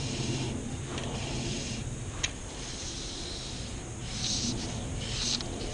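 Steady wind rumble on the microphone, with a few soft swishes of fly line through the air as the fly rod is cast, most of them in the second half.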